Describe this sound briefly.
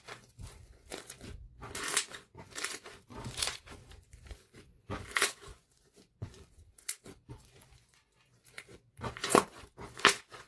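Hands kneading, squeezing and stretching a thick, glossy black slime mixed with small beads, giving sticky crackling and popping as it folds and pulls apart.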